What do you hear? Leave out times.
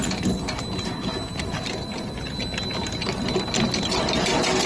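Electric tracked robot crawling, its drive motors whirring and its roller-chain tracks clattering over the sprockets in a fast, continuous run of ticks.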